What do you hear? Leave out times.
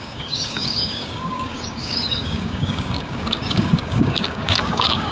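Birds chirping and calling throughout, over the knocks and rattles of a bicycle rolling on a concrete footpath.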